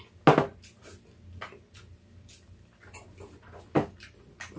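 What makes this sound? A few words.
eating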